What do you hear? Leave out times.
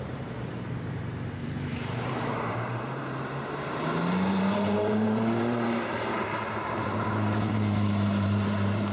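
Alpina B3S Biturbo's twin-turbo straight-six idling.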